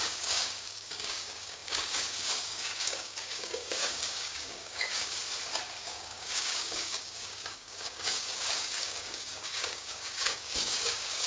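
A boning knife cutting the skin away from a raw pork shoulder while plastic-gloved hands handle the meat, giving irregular rustling and scraping strokes.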